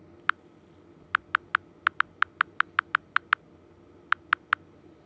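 Short sharp ticks of touch feedback as a smartphone's + button is tapped repeatedly: one tick, then a quick run of about a dozen at roughly five a second, then three more near the end.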